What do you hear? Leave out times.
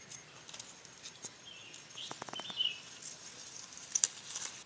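Spinach leaves picked by hand.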